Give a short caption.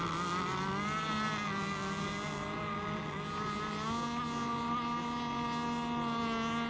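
Radio-controlled racing boats running at speed, their small engines giving a high buzz.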